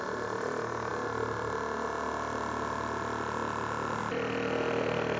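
Cordless reciprocating saw with a Diablo general-purpose blade cutting through a Rockwool ComfortBoard 80 stone-wool insulation board. The motor starts suddenly and runs steadily, and its tone changes slightly about halfway through.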